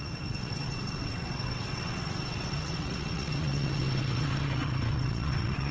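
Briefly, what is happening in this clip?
A motor vehicle passing.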